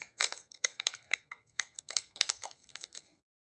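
Crinkling and crackling of a phone's foil-wrapped pouch battery being handled in the fingers: quick irregular clicks that stop abruptly about three seconds in.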